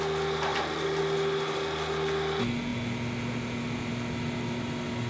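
Metal-cutting machine tool running steadily, its spindle giving a held pitched tone over a cutting noise. About two and a half seconds in it cuts abruptly to a different machining sound with a lower steady tone.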